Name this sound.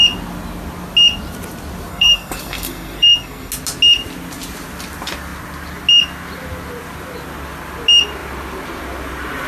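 turn signal beeper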